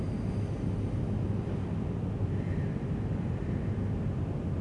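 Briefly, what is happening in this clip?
Steady low room rumble, with two faint, slow breaths drawn in through pursed lips, as if through a straw.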